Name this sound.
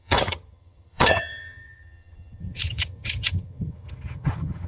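pistol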